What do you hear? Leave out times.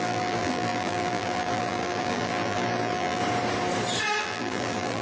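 Steel coil slitting line running: a steady mechanical rush from the rolls and the slit steel strip, with a thin steady whine.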